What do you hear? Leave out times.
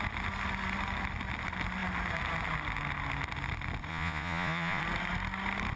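Rotax Max 125cc single-cylinder two-stroke kart engine at racing speed, heard from on board: its note climbs steadily as the kart accelerates and drops away when it lifts off and brakes, over and over through the lap.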